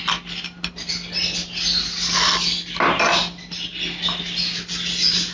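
Small utensils and containers being handled on a hard surface: light clinks and clicks, with one sharp knock about two and a half seconds in.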